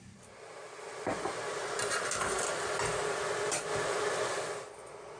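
Electric kettle heating water, a hiss that builds up and then drops away about four and a half seconds in, with a few light clicks and knocks.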